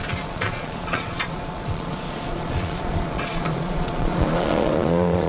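Food frying and sizzling in a pan, stirred with a metal utensil that clicks against it several times. About four seconds in, a passing motor vehicle's engine comes up over it, rising in pitch.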